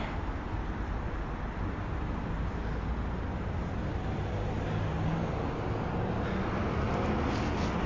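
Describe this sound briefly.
Steady street traffic and road noise heard while riding a bicycle along a city street, swelling a little as vehicles pass.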